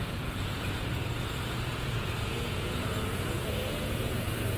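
Road traffic of motorcycles, scooters and cars crossing a railway level crossing, engines running in a steady rumble, with one engine speeding up past the middle.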